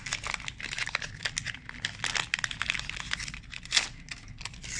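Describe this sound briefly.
Foil wrapper of a Pokémon card booster pack crinkling and tearing as it is pulled open by hand, in irregular clusters of sharp crackles.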